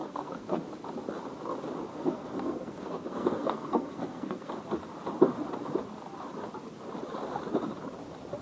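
Footsteps on a bamboo walkway, with the slats knocking and creaking irregularly underfoot and one sharper knock about five seconds in.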